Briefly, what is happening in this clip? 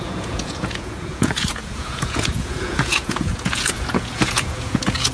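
Footsteps climbing stone steps strewn with loose gravel: irregular scuffs and crunches of shoes on stone and grit.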